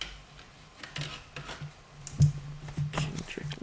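Computer keyboard typing: irregular light clicks, one louder knock a little past midway, over a low steady hum.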